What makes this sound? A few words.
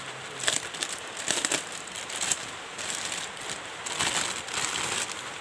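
plastic bag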